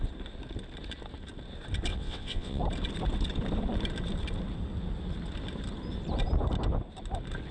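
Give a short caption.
YT Tues downhill mountain bike ridden over a dirt trail: tyres rumbling, the bike rattling and clattering over bumps, and wind buffeting the microphone.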